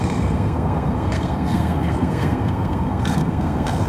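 Steady road and engine rumble heard inside a moving car's cabin.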